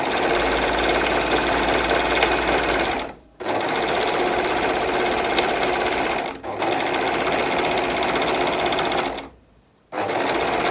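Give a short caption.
Singer four-thread overlock serger stitching sequined fabric.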